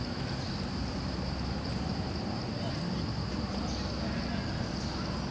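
Steady high-pitched drone of insects, with a low rumble underneath.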